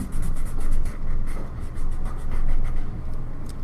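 Felt-tip marker rubbing on paper in many quick, short coloring strokes.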